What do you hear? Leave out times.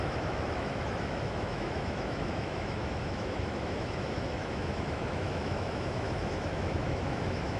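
Sea waves washing steadily around offshore rocks, an even hiss with a low rumble, with a faint, high, evenly pulsing tone above it.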